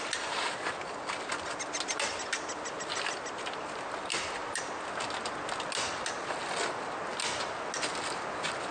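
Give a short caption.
Hand tools working timber.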